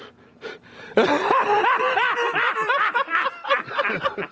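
A man laughing hard: after a quiet first second, a quick run of short, rising-and-falling laughs.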